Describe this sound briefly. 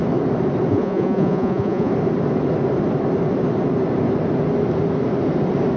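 Jet airliner cabin noise in cruise: the steady rush and drone of the engines and airflow heard from inside the cabin, with a constant low hum running under it.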